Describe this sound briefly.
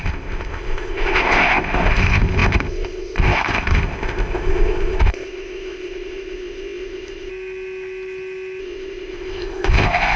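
Brushless motor of a 1/10 RC short course truck whining up and down in pitch with the throttle, over tyre and gravel noise, heard from a camera mounted on the truck.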